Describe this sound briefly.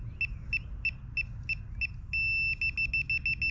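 DeWalt laser-level receiver beeping at a high pitch as it is moved along a grade stake to find the rotating laser's beam.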